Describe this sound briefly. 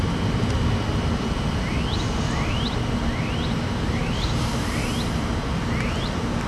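Open-air ambience with a steady low rumble of wind and distant traffic.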